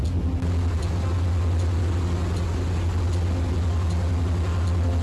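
Passenger ferry under way: its engines give a steady low drone with a constant rush above it.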